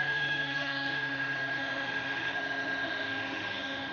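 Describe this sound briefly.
Electric, belt-driven wood thickness planer running steadily with a high whine, planing red meranti boards as they are fed through.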